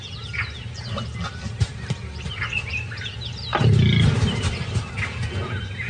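Birds chirping throughout, with one loud, deep animal call lasting about half a second, some three and a half seconds in.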